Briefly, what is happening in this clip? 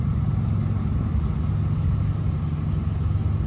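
Pickup truck engine running at low speed, a steady low rumble, as the truck creeps through floodwater.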